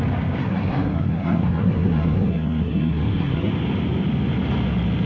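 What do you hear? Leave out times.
Steady low drone of a formation of aircraft engines passing overhead, a dense continuous rumble.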